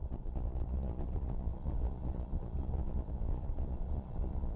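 Fishing boat under way, the wind on the microphone and the running boat making a loud, steady low rumble.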